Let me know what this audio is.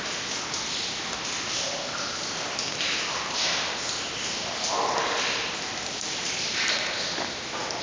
A recording I made inside a very wet welsh slate mine.